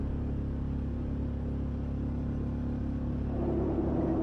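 A steady engine drone with a low hum beneath it, growing louder about three and a half seconds in.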